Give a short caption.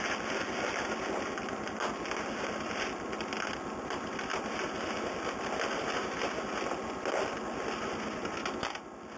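Plastic bubble wrap rustling and crinkling as it is handled and unwrapped by hand, with a few sharper snaps.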